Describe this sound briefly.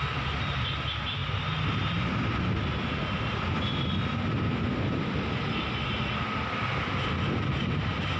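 Jammed city traffic: a steady din of idling engines and slow-moving vehicles.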